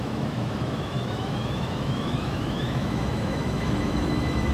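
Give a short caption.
Modern electric low-floor tram running in and slowing along a platform: a steady rumble of wheels and running gear.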